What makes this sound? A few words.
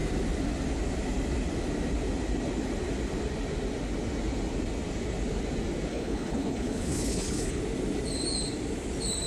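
train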